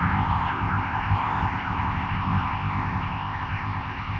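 Steady outdoor background noise, a hiss with a low fluttering rumble, and no shot or impact heard.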